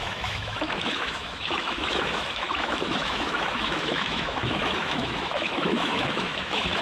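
River water rippling and splashing along a moving inflatable stand-up paddle board, with paddle strokes dipping into the water. It is a steady, even wash with small splashes through it.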